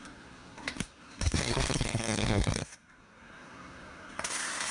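Arc welding crackling in two bursts of about a second and a half each, tacking steel hinges onto a sheet-metal hood.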